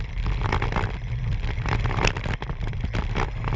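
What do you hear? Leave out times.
Bicycle rolling fast down a rough dirt road: wind rumbling on the handlebar-mounted camera's microphone over tyre noise on the dirt, with frequent rattles and knocks from the bumps.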